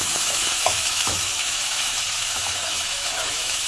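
Ground onion-ginger-garlic masala paste sizzling in hot mustard oil in a non-stick kadai while a wooden spatula stirs it, as the masala is fried down (bhuna). Steady hiss, with a couple of light knocks of the spatula about a second in.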